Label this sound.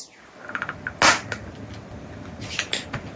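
candy bite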